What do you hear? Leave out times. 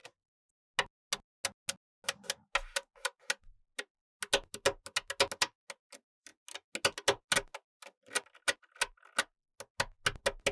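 Small magnetic balls clicking and clattering as they snap together and are pressed into rows, in quick runs of sharp clicks.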